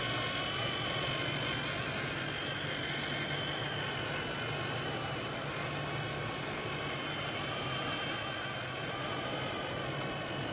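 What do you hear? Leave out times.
Blade mCPX micro RC helicopter in flight: its motor and spinning rotors give a steady high-pitched whine that wavers slightly in pitch as it manoeuvres.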